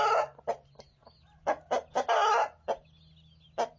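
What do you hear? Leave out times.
Rooster cackling over and over.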